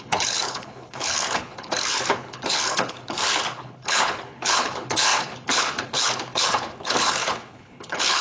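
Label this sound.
ratchet wrench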